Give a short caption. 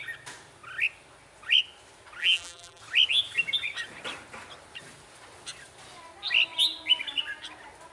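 Red-whiskered bulbul singing.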